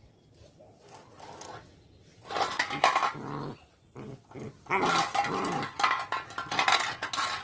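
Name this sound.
dog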